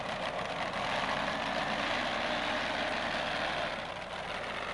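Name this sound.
tractor engine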